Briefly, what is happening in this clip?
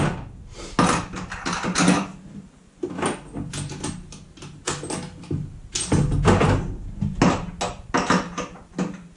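Hand ratchet clicking and metal hardware knocking as the nut is run down on the bolt of a wall-mounted spare tire carrier holding a trailer tire.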